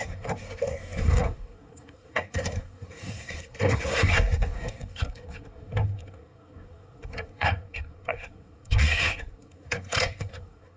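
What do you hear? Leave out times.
Hard plastic parts of a Kebonnixs 12-egg incubator being handled and taken apart: irregular clicks, knocks and scraping as the clear dome lid and the egg-turning tray insert are moved and lifted out.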